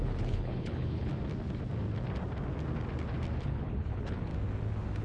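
Harley-Davidson motorcycles running at highway speed: a steady low engine rumble with wind buffeting the microphone.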